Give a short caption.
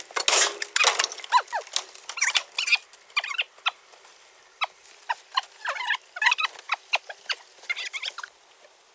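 Bamboo poles and corrugated metal roofing sheets clattering and banging as a bamboo hut is torn apart.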